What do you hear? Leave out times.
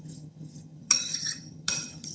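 Metal spoon stirring chopped raw vegetables in a glass mixing bowl, clinking and scraping against the glass at irregular intervals, over a faint steady hum.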